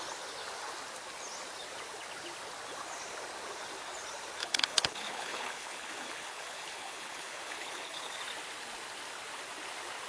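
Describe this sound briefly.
Shallow stream water flowing steadily over a gravel bed.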